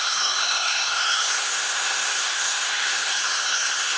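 Bosch GSB 550 corded drill running at full speed, boring a twist bit into a rotten wooden log. It gives a steady motor whine that climbs in pitch at the start as the motor comes up to speed, then holds, dipping slightly about three seconds in.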